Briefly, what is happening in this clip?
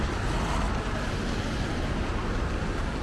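Steady city street noise.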